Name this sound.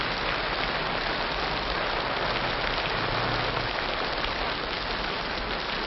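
rain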